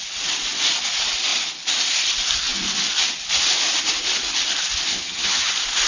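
Dry grass rustling as it is rubbed and twisted between the hands, working it into a tinder bundle, with a few short pauses.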